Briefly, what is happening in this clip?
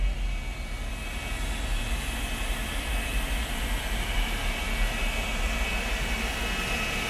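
Pickup truck engine running with the hood open: a loud, steady mechanical noise with a deep rumble underneath and a faint high whine.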